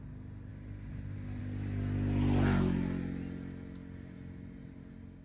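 A motor vehicle driving past, its engine hum growing louder to a peak about two and a half seconds in, then fading away.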